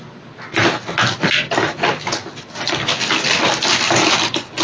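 Thin clear plastic bag crinkling and rustling in the hands, with small clicks of hard plastic parts, as a tool charger is wrapped and packed; it starts under a second in and goes on in irregular crackles.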